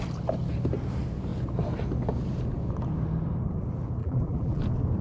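A Spanish mackerel rigged as live bait splashing at the surface right beside a kayak at the start, then steady wind and water noise with a faint low hum and a few small knocks.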